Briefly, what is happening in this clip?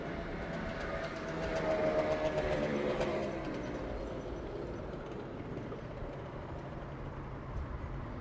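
City street traffic: a steady rumble of cars and trucks driving past.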